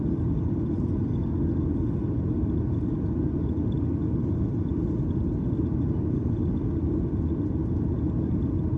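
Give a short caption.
Steady cabin roar inside a Boeing 737-800 climbing after takeoff: the CFM56-7B turbofan engines and the rush of air over the fuselage, heavy and low-pitched, with a faint steady high whine above it.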